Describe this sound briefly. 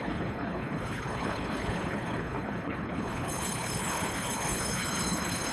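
A Taiwan Railways EMU600 electric train standing at the platform, its onboard equipment giving a steady hum and rumble.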